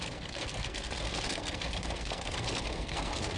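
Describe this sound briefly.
Heavy rain falling on a car's roof and windshield, heard from inside the car as a steady hiss.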